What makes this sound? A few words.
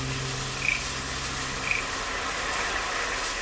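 music ambience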